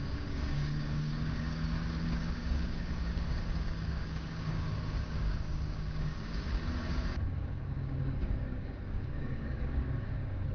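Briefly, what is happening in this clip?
Ski-Doo MX Z 1200 snowmobile's four-stroke three-cylinder engine running at trail speed, heard from the rider's seat, its pitch rising and falling with the throttle.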